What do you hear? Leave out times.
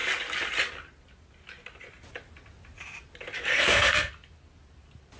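A battery-powered toy dinosaur clicking and clattering on a wooden floor.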